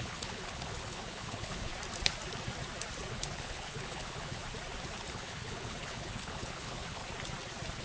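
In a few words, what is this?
noise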